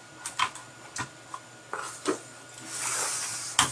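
Hands handling an opened Apple Mac Mini and its optical-drive frame: scattered light clicks and taps of plastic and metal parts. About three seconds in there is a brief scraping rustle, and a sharp click, the loudest sound, comes just before the end.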